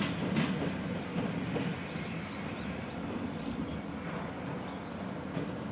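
Chichibu Railway passenger train with electric locomotives at both ends rolling slowly away: a few sharp wheel clicks in the first second, then a steady rumble that fades gradually.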